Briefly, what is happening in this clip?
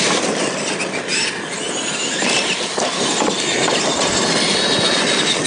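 Radio-controlled monster trucks racing flat out on a dirt track: motors and geartrains whining and rattling, big tyres crunching over the dirt.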